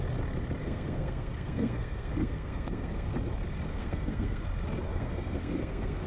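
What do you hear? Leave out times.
Enduro dirt bike engine under way on a rough trail, revving up and easing off again and again.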